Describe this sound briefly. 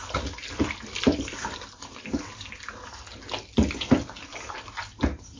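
Raw meat chunks being squished and turned by hand in tomato sauce and spices in a stainless steel bowl: irregular wet squelches, some sharper than others, as the meat is worked into its marinade.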